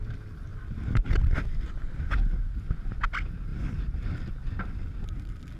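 Boat at sea with wind on the microphone: a steady low rumble and rushing noise, with a cluster of sharp knocks about a second in and a few smaller knocks later.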